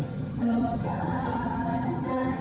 Yancheng, Kaohsiung - Community Activity Center